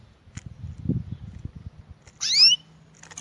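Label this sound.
ribbon handling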